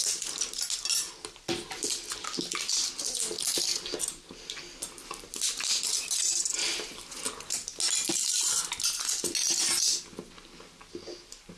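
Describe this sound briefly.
Close-miked clinking and clattering of cutlery against dishes while food is handled, in bursts of crisp clicks broken by short quieter pauses.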